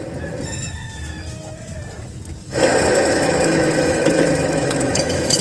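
Suzuki Multicab front brake disc and hub spinning freely on a worn spindle bearing, which rattles and knocks as it turns. The bearing is the cause of the drone heard while driving. The noise jumps louder about two and a half seconds in, and a few sharp clicks come near the end.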